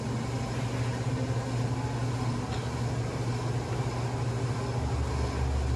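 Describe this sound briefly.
Steady low hum of commercial kitchen machinery over a faint even hiss.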